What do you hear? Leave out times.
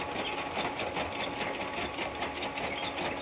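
Stone-laying machine running steadily: the engine and hydraulics keep up a steady whine while the chain conveyor rattles fast and evenly as it drags rocks up its ramp.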